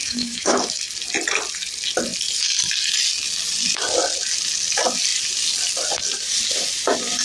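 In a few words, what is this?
frying food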